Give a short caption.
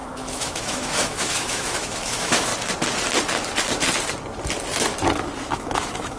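A thin plastic shopping bag crinkling and rustling in irregular bursts as cats push their heads into it and paw at it, with sharper crackles and a few short pauses.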